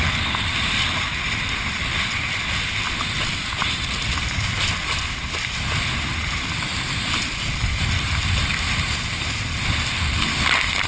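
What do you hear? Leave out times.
Kiteboard skimming over choppy lake water with spray, under a steady low rumble of wind buffeting the microphone, with a few sharp slaps scattered through.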